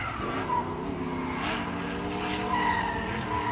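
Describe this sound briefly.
Cars sliding around a track corner: engines revving up and down.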